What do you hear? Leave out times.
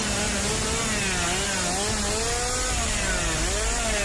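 Chainsaw engine being revved up and down over and over, its pitch swinging repeatedly without a break.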